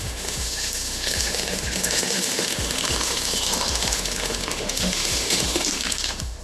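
Just-boiled water poured in a steady stream into a pot of beans, splashing as it fills; the pour stops near the end.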